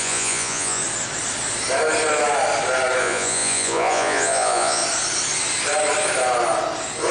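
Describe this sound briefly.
1/10-scale electric RC sprint cars racing laps, their motors giving a high whine that rises and falls again and again as the cars pass.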